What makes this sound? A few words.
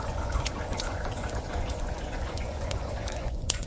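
liquid pouring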